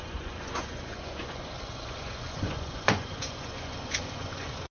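Steady low background rumble with a few short clicks and knocks, the loudest about three seconds in; the sound cuts off abruptly near the end.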